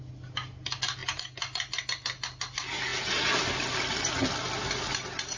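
A fork beating eggs in a bowl, a quick run of clicks about six a second, lasting about two seconds. About two and a half seconds in, the beaten egg goes into a hot oiled frying pan and sizzles steadily.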